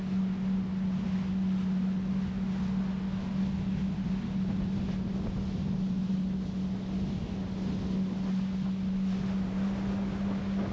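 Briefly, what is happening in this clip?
Jet ski engine running at a steady cruising speed: a constant drone whose pitch creeps slightly upward, over water and wind noise.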